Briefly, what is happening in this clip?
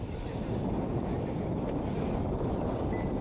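Wind buffeting the microphone.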